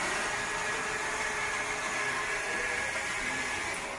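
Melitta Cafina XT6 bean-to-cup coffee machine grinding beans for a large hot coffee: a loud, steady whirring grind that starts suddenly and cuts off abruptly.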